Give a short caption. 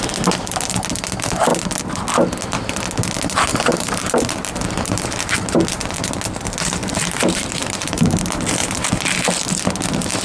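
Campfire of dry twigs and kindling crackling and popping.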